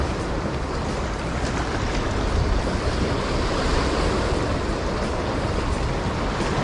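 Small waves washing and breaking over jetty rocks, a steady surf noise, with low wind rumble on the microphone.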